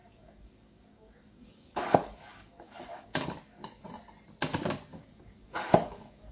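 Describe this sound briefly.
Chef's knife cutting raw potatoes into wedges on a plastic cutting board: about twenty irregular knocks as the blade goes through the potato and meets the board.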